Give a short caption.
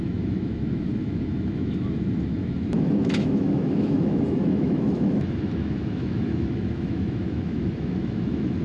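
Boeing 787-9 cabin noise during takeoff and climb-out: the steady low rumble of jet engines and airflow.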